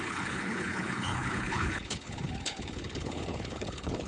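Tractor engine idling steadily. About two seconds in it drops lower, and a few sharp metal clicks and knocks follow, the last near the end, as the trolley's rear latch is worked.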